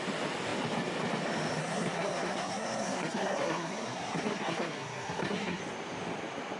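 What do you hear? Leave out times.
Tobu 50090-series electric train pulling into a station.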